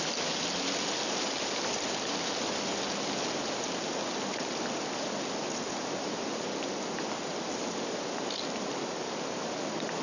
island in the frozen marsh. withered leaves on young oak tree
Lithuania, 25 January 2011, 15:30